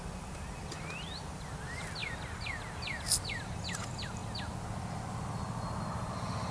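A songbird singing a quick run of about ten short whistled notes, mostly slurring downward, over a steady low rumble.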